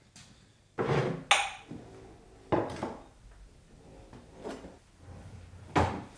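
Kitchen crockery clatter while tea is made: mugs and a cupboard handled on a worktop, about five separate knocks, one with a short bright clink.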